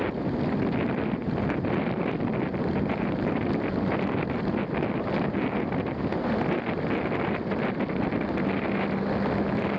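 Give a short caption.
Steady wind rushing over the microphone of a camera on a moving motorcycle, with a low engine hum coming and going underneath.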